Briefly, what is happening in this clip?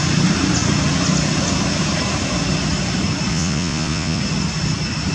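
Steady outdoor background noise: a low rumble with a hiss over it, unchanging throughout, with a few faint high ticks now and then.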